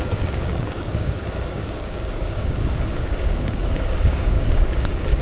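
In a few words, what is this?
wind noise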